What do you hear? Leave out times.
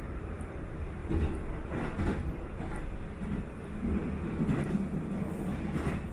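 Interior running noise of a Sanyo Electric Railway 5000 series train travelling at speed: a steady low rumble of wheels on the rails, with scattered clicks and knocks throughout.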